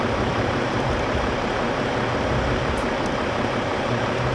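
Mercedes Sprinter's V6 diesel engine idling steadily, heard as an even rumble and hiss, with a couple of faint clicks about three seconds in.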